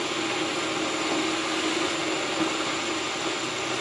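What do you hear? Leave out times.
Kitchen range hood's extractor fan running: a steady rush of air with a constant low hum.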